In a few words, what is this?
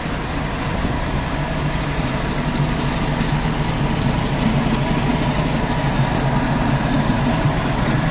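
diesel locomotive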